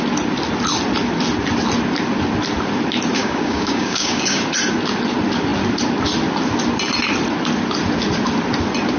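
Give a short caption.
Crisp fried papad crunching as it is broken over a steel plate and bitten, with chewing.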